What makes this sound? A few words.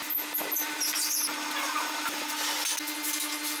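workshop handling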